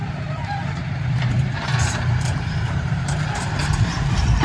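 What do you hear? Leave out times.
Toyota Tacoma pickup crawling slowly over sandstone at low engine speed.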